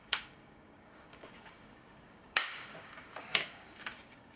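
A hand cutting tool snipping FabricMate wall-fabric track for a 45-degree cut: a few sharp clicks and snaps, the loudest about halfway through, with a fainter one near the end.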